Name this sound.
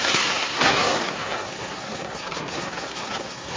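ground spinner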